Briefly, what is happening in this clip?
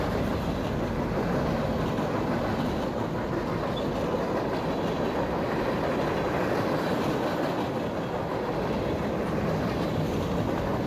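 CSX mixed freight train's cars rolling past: steady rumble and clatter of steel wheels on the rails.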